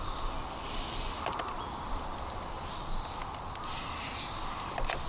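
Close, uneven scuffing and rustling like someone walking on a forest path while carrying gear, with a few sharp clicks about one and a half seconds in and twice near the end.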